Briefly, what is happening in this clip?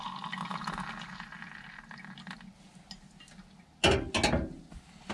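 Hot water poured from a stovetop kettle into an AeroPress coffee maker.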